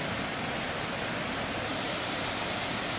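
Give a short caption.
Floodwater rushing over a lake weir and cascading down a stone spillway.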